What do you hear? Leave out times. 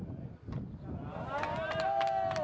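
Players and onlookers shouting during play at an outdoor football match.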